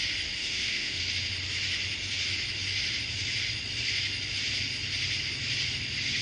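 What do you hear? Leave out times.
Night insect chorus: steady high-pitched trilling that pulses at an even rhythm, over a faint low rumble.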